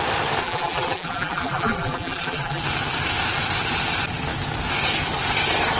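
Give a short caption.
Butter sizzling in a hot stainless steel pot, with a few clicks of a spoon against the pot.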